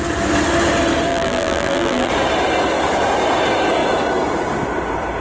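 TEP70BS diesel locomotive and its passenger cars passing close by, a loud steady rumble of engine and wheels on the rails that eases off slightly as the train moves away.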